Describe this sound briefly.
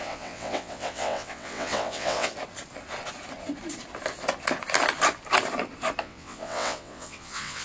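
Dog rummaging with its nose in an open cardboard box of toys and packaged treats: irregular rustling and small knocks of cardboard, wrapping paper and plastic packaging.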